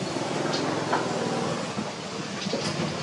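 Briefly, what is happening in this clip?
Litter of puppies suckling at their mother's teats: scattered small wet clicks and snuffles over a steady hiss.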